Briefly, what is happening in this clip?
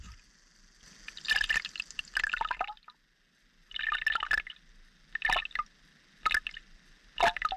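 Underwater recording of handfuls of bait pellets and sweetcorn landing on the surface above. It is heard as about ten sharp crackling splash bursts over a steady high hiss of the water.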